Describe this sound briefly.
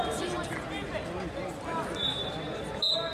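Voices echoing around a gym crowded with spectators, with brief high squeaks from wrestling shoes on the mat.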